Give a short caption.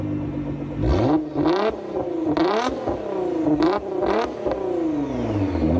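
Nissan GT-R R35's twin-turbo V6, fitted with catless downpipes, a catted midpipe and an HKS Legamax exhaust.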